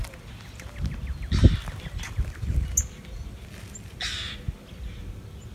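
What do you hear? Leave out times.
Outdoor ambience with wind buffeting the microphone in low thumps.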